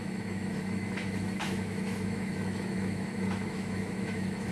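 A steady low machine hum, with a couple of faint clicks about one and a half seconds in.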